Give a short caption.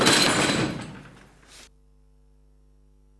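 Heavily loaded barbell set down or dropped to the floor after a deadlift.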